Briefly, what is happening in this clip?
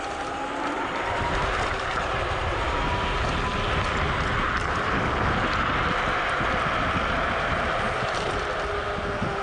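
Wolf Warrior electric scooter's dual hub motors whining under way, with a steady rush of wind and tyre noise.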